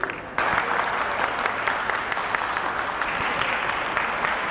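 Scattered clapping from spectators that jumps abruptly, about half a second in, to steady applause from the crowd.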